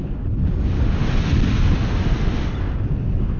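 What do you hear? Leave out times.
Wind rushing over the microphone of a camera held out in the airflow on a paraglider in flight: a loud, steady low rush.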